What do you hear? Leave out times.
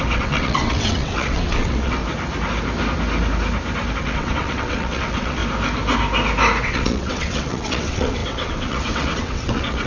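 Rottweiler panting with quick, rhythmic breaths, tired after running.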